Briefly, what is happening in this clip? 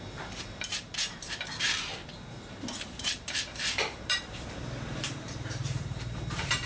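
Kitchen clatter: plates, bowls and utensils clinking and knocking against each other and the counter as food is handled, over a low steady hum.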